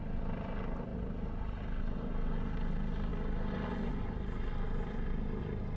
Lake Biwa Shoreline, Kusatsu-shi, Shiga-ken, Japan - Helicopters
Soundscape dominated by three helicopters circling overhead and to the southwest of the Lake Biwa shoreline in Kusatsu. The helicopters appeared to be assisting in a police investigation. Audio was captured by a Sony PCM-M10 recorder and two Micbooster Clippy omnidirectional mics attached to a bicycle handelbar bag for a quasi-binaural sound image.